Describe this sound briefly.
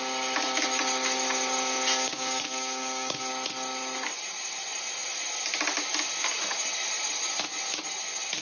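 Workshop handling of pine chair slats: scattered knocks and clicks of wood being set in place.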